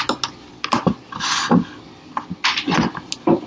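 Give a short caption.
Handling noise from a camera being moved and remounted: an irregular string of clicks and knocks.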